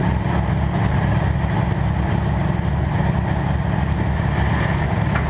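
Demolition derby car's engine idling through open upright header pipes: a loud, steady low rumble.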